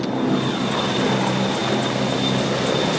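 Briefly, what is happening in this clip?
Army helicopter flying low and close by: a loud, steady drone of rotors and engine with a steady high whine above it.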